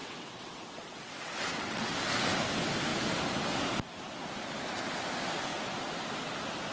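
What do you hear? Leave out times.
Small ocean waves breaking and washing up over the sand at the water's edge, a continuous surf hiss with wind buffeting the microphone.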